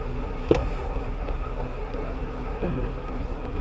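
Steady background hum and hiss from the recording, with a single sharp click about three-quarters of a second in.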